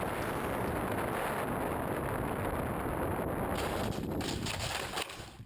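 Wind rushing over the microphone of an RC plane's onboard camera as the plane glides in low over snow. From about three and a half seconds in come a run of scraping bumps as it touches down and skids through the snow, and the noise dies away as it stops.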